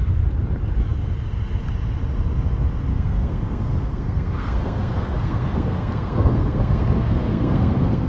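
Wind buffeting the microphone of a camera carried in a moving vehicle on an open road, with a steady low rumble from the road and the vehicle underneath.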